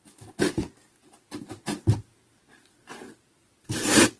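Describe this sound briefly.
Bare hands spreading and smoothing loose peat in a polystyrene foam box: irregular rustling, crunching strokes with a few sharper scrapes. This is the peat cover, about 2 cm deep, being pressed level over the laid blackberry mother roots.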